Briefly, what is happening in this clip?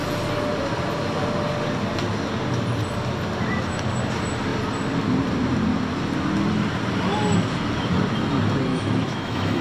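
Busy city street traffic: motor vehicles, buses among them, running past on a main road, a steady unbroken wash of engine and road noise.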